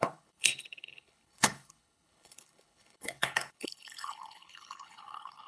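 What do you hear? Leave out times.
A few sharp glass clinks and taps as a glass perfume bottle and a metal funnel are set in place, one of them ringing briefly.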